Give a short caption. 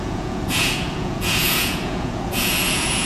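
Nankai 6000 series train standing at the platform, heard from inside the car.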